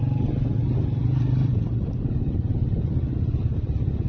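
A small engine running steadily at a low, even pitch with a fast regular putter.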